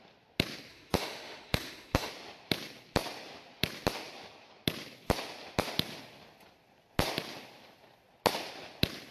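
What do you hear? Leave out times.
A 200-gram consumer fireworks cake firing its shots.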